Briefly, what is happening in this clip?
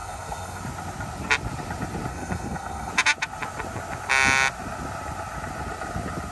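Diesel engines of heavy earthmoving machinery, dump trucks and a bulldozer, running with a steady low rumble.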